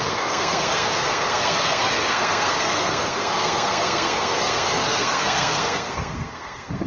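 Two Indian Railways passenger trains passing close to each other, heard from an open coach door: a loud, steady rush of wheels and air. It falls away about five and a half seconds in as the last coach clears.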